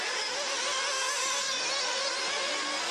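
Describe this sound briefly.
Several 1/8-scale RC off-road buggies' small nitro engines revving hard, their many overlapping high-pitched whines rising and falling continuously as the cars accelerate and brake around the track.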